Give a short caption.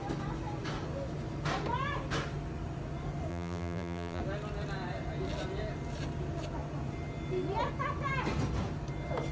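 Indistinct voices talking in the background over a steady low machine hum.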